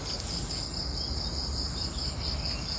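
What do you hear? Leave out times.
Insects trilling steadily in a high, rapidly pulsing tone, over a low rumble.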